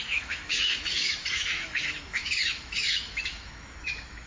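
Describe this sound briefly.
Animal calls.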